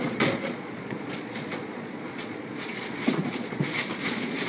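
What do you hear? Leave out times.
Puppies scampering and play-wrestling on a wooden floor.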